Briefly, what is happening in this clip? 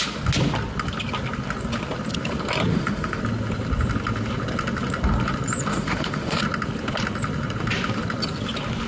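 Vintage kymograph's drive mechanism running as its drum turns: a faint steady hum with light, irregular clicks and ticks.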